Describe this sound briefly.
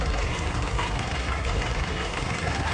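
1953 Ferguson TEF20's 2.1-litre four-cylinder diesel engine running steadily under load, pulling a plough through the soil.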